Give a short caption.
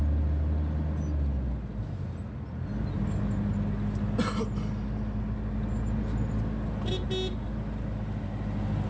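Road vehicle engine drone.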